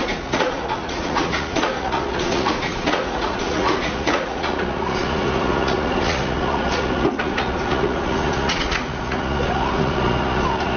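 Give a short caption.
Frozen-fish cutting line running: a steady machine hum.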